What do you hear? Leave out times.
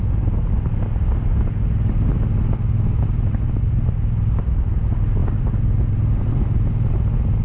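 2022 Triumph Bobber's 1200 cc parallel-twin, breathing through a DNA filter and exhaling through stock mufflers with a Motone X-pipe, running steadily while the bike cruises on the road.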